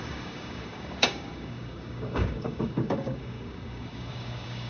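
The hood of a GMC Yukon being unlatched, with one sharp click about a second in, then a few clunks and knocks as it is lifted open, over a steady low hum.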